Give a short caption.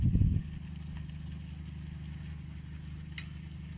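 An engine idling steadily with an even low hum.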